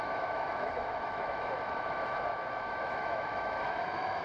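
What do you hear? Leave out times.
Hydraulic tipping drive of a radio-controlled model Joskin tipping trailer whining steadily as the dump body tips up on its ram, over the noise of a busy exhibition hall.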